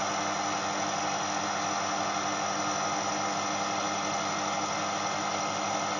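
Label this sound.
lathe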